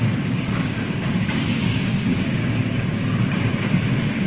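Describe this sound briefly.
ED4M electric commuter train heard from inside the carriage, its rumble of wheels and motors fading as it slows. Several short hisses and knocks come through.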